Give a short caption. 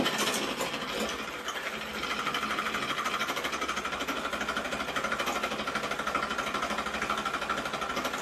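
Electric hand mixer running, its whisks beating eggs and sugar in a pot with a fast, rattling whir.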